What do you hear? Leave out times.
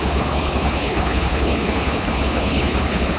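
A wooden fishing boat's engine running with a steady low hum, growing louder as the boat comes closer, under the constant rush of breaking surf and wind.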